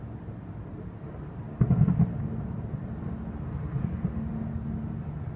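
Distant fireworks booming over a steady low rumble, with a sudden cluster of heavy bangs about two seconds in.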